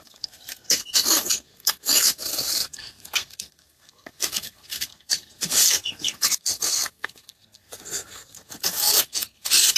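Loud sucking and slurping as cooked river snails are sucked out of their shells, in short hissy pulls of up to about a second with pauses between.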